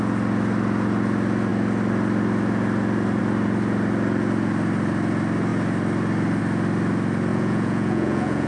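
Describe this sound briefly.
Ride-on cubicle cleaner running steadily as it works along the cow cubicle beds: an even, unbroken motor drone with a scraping, rushing noise over it.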